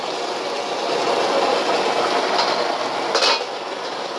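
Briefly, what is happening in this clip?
Bamboo wok brush scrubbing and swishing water around a wok set on a lit commercial gas wok burner, which runs under it as a steady rushing noise. The scrubbing is heavier in two stretches, with scattered clinks of metal.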